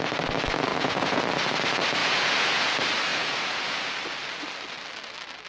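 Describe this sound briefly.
Fireworks: three sharp bangs of shells bursting in quick succession.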